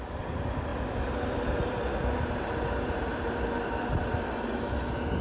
Sound effects > Vehicles
tram-apple-3
Recording of a tram (Skoda ForCity Smart Artic X34) near a roundabout in Hervanta, Tampere, Finland. Recorded with an iPhone 14.
outside, tramway, vehicle, tram